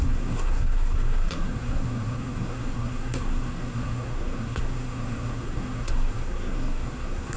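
A few faint, sharp computer mouse clicks, spaced about a second and a half apart, over a low steady hum.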